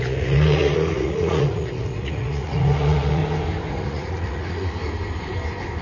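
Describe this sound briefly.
Low rumble of a motor vehicle engine running.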